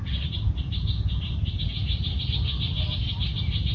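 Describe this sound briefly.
Forest ambience: a steady high-pitched chorus, with a low rumble beneath and a few short bird chirps.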